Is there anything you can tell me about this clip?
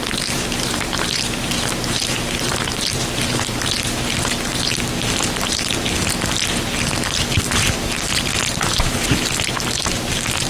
Sound effects > Human sounds and actions
Sexual Stroking Sounds, Wet
Recorded for use primarily in nsfw sound productions for VAs and nsfw audio creators! Always happy to hear about projects my sounds are used in, but not necessary at all!